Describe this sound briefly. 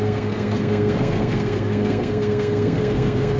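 M62-series diesel locomotive heard from inside its cab while the train runs: the diesel engine drones steadily with a few constant held tones over a dense running noise, unchanging throughout.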